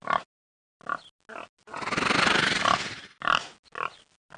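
Wild boar grunts: a string of short, separate grunts, with one longer, rougher call lasting about a second that starts about one and a half seconds in.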